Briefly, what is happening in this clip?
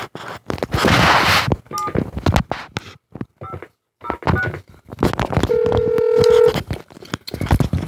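Telephone ringback tone heard through a phone's speaker while an outgoing call waits to be answered.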